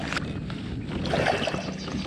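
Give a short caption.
A hooked bass splashing at the surface beside a kayak as it is reeled in, with scattered sharp knocks.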